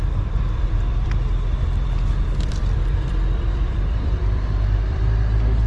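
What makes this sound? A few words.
car engine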